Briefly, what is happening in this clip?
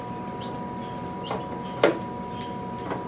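Scattered small clicks, taps and rustles of hands and a small screwdriver working wire connectors on the plastic control unit of a Brinsea Ovation 56 EX incubator.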